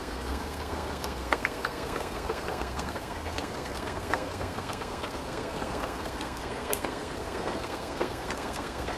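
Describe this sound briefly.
Steady rain falling, with scattered sharp drop ticks over an even hiss.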